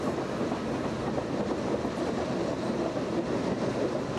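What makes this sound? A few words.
freight train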